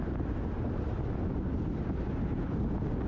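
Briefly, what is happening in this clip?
Wind buffeting the microphone over a steady low rumble, with no distinct events.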